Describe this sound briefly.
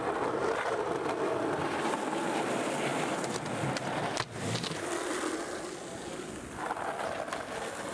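Skateboard wheels rolling on concrete, with several sharp clacks of the board popping and landing.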